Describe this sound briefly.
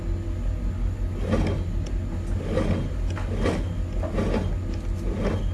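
A large truck's engine idling steadily, its low rumble pulsing evenly, with scattered sharp clanks and knocks.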